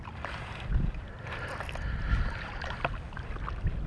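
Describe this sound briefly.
Wind rumbling on the microphone, with scattered clicks and knocks from hands handling a baitcasting rod and reel.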